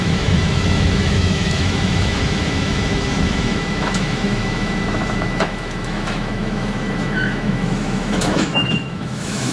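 Stockholm A35 light-rail tram running slowly and braking into a stop, with a low rumble and a faint steady high whine from its drive. There are a few sharp clicks, and a short beep and clunks near the end as it comes to a halt at the platform.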